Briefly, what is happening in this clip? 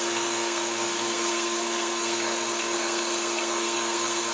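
Milking machine running on a dairy cow with a steady vacuum hiss and hum while its teat cups are attached to the udder.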